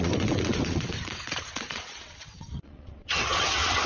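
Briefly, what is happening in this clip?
Bottles clattering and crashing.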